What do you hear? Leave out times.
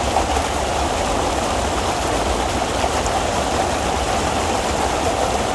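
Pond water rushing steadily through a breach dug in a beaver dam as the pond drains.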